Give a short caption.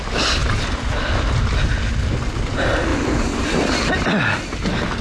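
Mountain bike riding over a dirt singletrack: a steady rumble of tyres and wind on the microphone.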